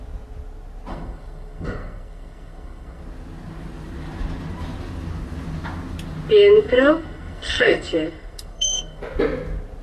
Tuwima, Łódź, Polska - passenger lift @ Tuwima 40
passenger lif @ Tuwima 40